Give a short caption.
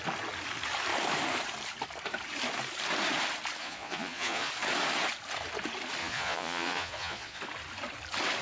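Muddy ditch water being bailed out with a plastic bucket.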